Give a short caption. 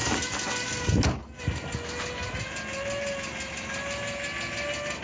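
Petrol engine of a 2007 Kia Pride idling steadily, with a sustained whining tone that wavers slightly in pitch.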